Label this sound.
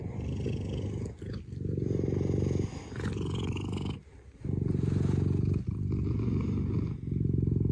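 cat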